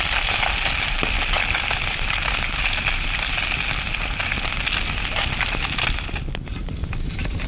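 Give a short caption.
Fish fillets sizzling in a skillet over a wood campfire.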